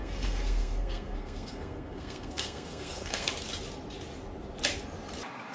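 A thin 1 mm steel gear cable and small aluminium parts being handled on a wooden table: a few light clicks and scrapes of wire and metal, the sharpest about four and a half seconds in. Under them runs a low rumble that stops near the end.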